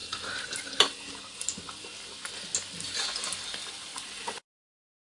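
Battered red chili pakoras faintly sizzling and crackling in hot oil in a frying pan as spoonfuls of gram-flour batter go in. The sound cuts off suddenly about a second before the end.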